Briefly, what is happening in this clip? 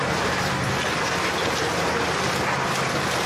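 Industrial car shredder running under load, its drive droning steadily while a car body is torn apart in the hopper, with continual crunching and cracking of metal.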